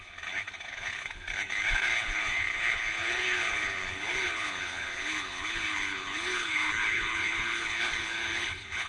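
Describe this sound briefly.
Motorcycle engine revving up and down over and over as it is raced across rough grass, heard from on board.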